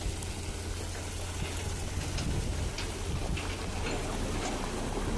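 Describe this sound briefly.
Diesel engine of a Mitsubishi Canter dump truck, heavily loaded with stones, labouring as it drives through shallow river water and mud.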